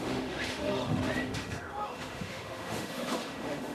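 Distant shouts and calls of voices across an outdoor soccer field during play, over a low wind rumble on the microphone.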